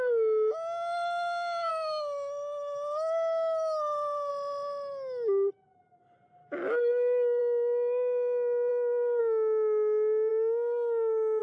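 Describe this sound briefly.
A wolf howling: two long howls.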